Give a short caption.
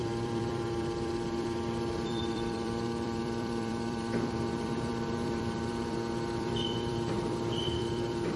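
Hydraulic power unit of a heavy-duty scrap metal baler running with a steady hum.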